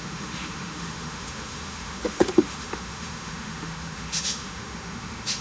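Goat kids' hooves knocking, a quick cluster of four or five sharp knocks about two seconds in as they scramble on a man's back and the wooden board under him, over a steady low buzzing hum.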